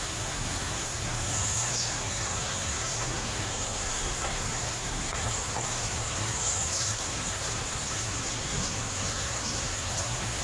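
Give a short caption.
Insects droning.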